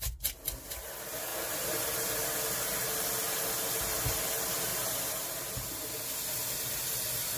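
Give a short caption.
Quick, repeated scraping strokes of a red sea bream's tough scales being scraped off.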